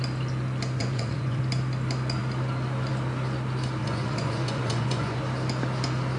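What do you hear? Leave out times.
Glass conical flask clinking lightly as it is swirled by hand under a burette during a titration, many small irregular glassy ticks, over a steady low hum.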